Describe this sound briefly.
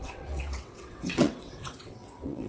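Eating by hand from a steel plate: fingers squishing and scraping rice and curry across the metal. There are faint wet sounds and a few sharp clicks.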